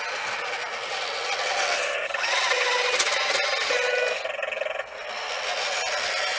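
Radio-controlled Unimog model truck with a snow plow driving through snow and passing close by: a whine of its motor and gears mixed with scraping. It is loudest from about two to four seconds in and dips briefly about four and a half seconds in.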